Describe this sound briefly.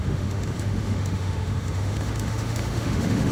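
A motor vehicle running: a steady low engine hum that shifts a little in pitch now and then, under rough road and wind noise.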